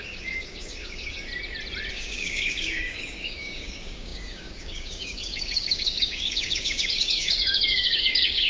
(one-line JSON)
{"title": "Bišar, Slovakia - Nature reserve Bišar, Slovakia: Morning Birds and Roe Deer", "date": "2018-05-20 05:17:00", "description": "Bišar is a nature reserve in eastern Slovakia located in hills near Tichý Potok village. It is protected for its mountain meadows with specific flora. It is also free from man-made noise. Surrounding forests are interesting for their wildlife. This is part of a dawn chorus recording with roe deer going by.", "latitude": "49.11", "longitude": "20.80", "altitude": "901", "timezone": "Europe/Bratislava"}